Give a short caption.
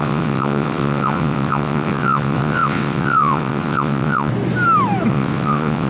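A pug whining.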